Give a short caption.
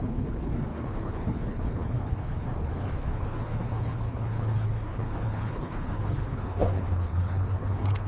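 Car driving along a street: a steady engine hum under tyre and road noise.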